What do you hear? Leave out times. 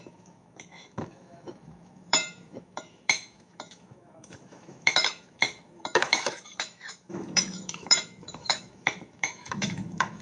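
Metal spoons clinking and scraping against ceramic bowls and plates while eating: irregular sharp clinks, some in quick clusters.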